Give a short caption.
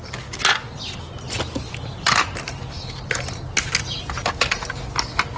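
Scattered light clicks and knocks of tools and hardware being handled, irregular.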